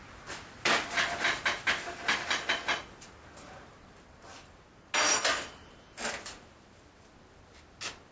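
Quick series of light hammer taps on steel, about five a second for two seconds. Then a louder clank of metal on the steel welding table with a brief ring, and a few single knocks.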